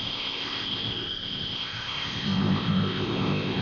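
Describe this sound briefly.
Angle grinder with a cut-off disc cutting through square aluminium tube. Its motor makes a steady high whine over a gritty cutting hiss.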